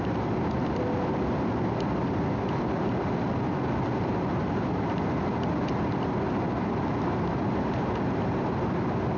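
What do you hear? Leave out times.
Cabin noise of an Airbus A330-300 in its initial climb after takeoff, heard inside the cabin. It is a loud, steady rush of its Rolls-Royce Trent 700 engines and of the air streaming past the fuselage.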